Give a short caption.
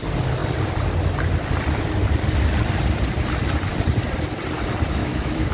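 Wind buffeting the phone's microphone: an irregular low rumble, with a faint steady hum underneath.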